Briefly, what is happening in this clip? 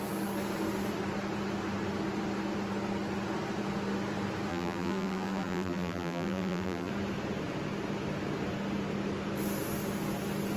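Steady hum and rushing air of a paint spray booth's ventilation fans, with the hiss of a gravity-feed spray gun laying down paint.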